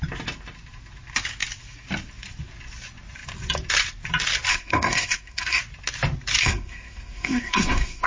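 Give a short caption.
Tap water running onto frozen cut green beans in a plastic colander while a hand rinses them.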